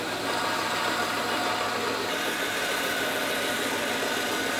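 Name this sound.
power saw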